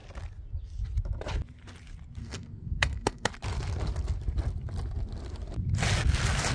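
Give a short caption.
Bubble wrap and plastic packaging being pulled off a cardboard box.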